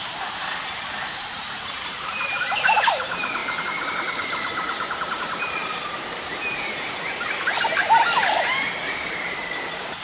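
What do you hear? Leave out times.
Woodland birdsong: several birds give short repeated chirps and trilled phrases, over a steady, evenly pulsing chirr of insects.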